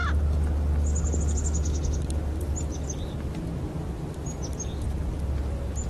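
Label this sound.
crow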